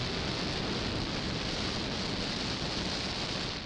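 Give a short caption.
Wind and propeller noise on a radio-controlled model plane's onboard camera microphone in flight.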